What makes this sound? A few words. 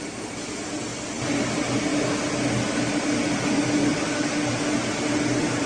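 machinery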